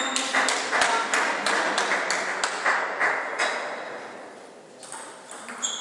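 Table tennis balls clicking off bats and tables in a hall, in quick irregular knocks that thin out after about three and a half seconds, with a couple of short high squeaks at the start and near the end.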